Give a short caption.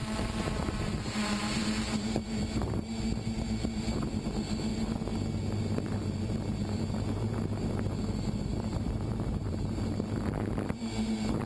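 A hexacopter's electric motors and propellers running in flight, heard close up from the camera mounted on it: a steady hum with several tones over a rushing noise, the tones shifting in pitch as the throttle changes.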